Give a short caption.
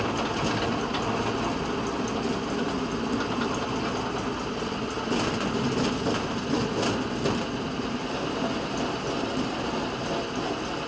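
Small engine of a railroad motor car (speeder) running steadily as it rolls along the track.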